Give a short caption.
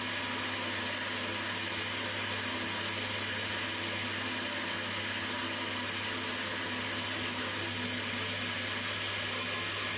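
Cormak ZX 7045 mill-drill running steadily under load as its spindle tool cuts into an aluminium plate: a steady hum with several steady whining tones over it.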